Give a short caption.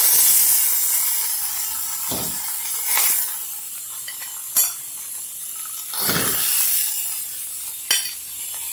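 Hot fat sizzling in a frying pan as pieces of fried meat are lifted out with a fork, with scrapes and clinks of the fork against the pan. The sizzle swells and fades several times.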